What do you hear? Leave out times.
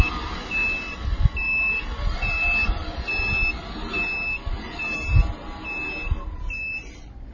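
Toy RC tractor-trailer dump truck reversing.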